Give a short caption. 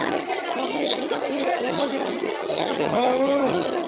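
Several people talking over one another in an agitated babble of overlapping voices.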